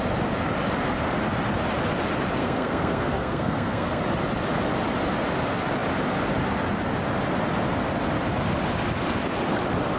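A steady, dense rushing noise like heavy surf or static, with no pauses or swells.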